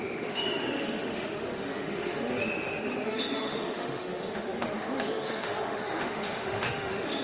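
Table tennis rally: a celluloid-type ball bouncing on the table and struck by rubber paddles, an irregular run of short high pings and sharp clicks that echo in the large hall.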